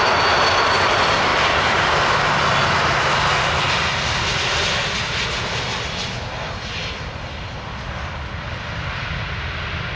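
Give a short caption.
Delta Air Lines Airbus A330 jet on final approach to land.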